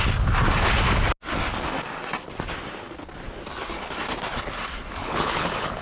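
Skis hissing and scraping through snow on a steep descent, with heavy wind rumble on the microphone. The sound cuts out suddenly about one and a half seconds in, then comes back quieter.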